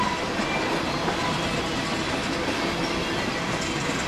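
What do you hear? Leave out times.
Empty steel coal hopper cars rolling past on the rails: a steady rumble of wheels on track with some clatter.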